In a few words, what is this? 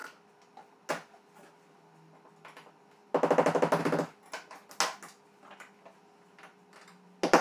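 power tool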